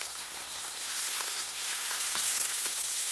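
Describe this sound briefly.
Chopped goose pieces sizzling loudly in hot oil in an iron wok.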